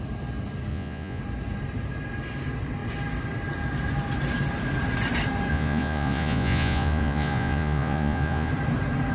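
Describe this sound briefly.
NJ Transit push-pull train of bilevel coaches rolling past, pushed by an ALP-46A electric locomotive at the rear. A steady rumble of wheels on rail grows louder as the locomotive nears and passes.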